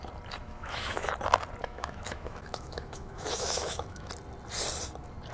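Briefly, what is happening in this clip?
A person eating big mouthfuls of rice and curry by hand: biting and chewing.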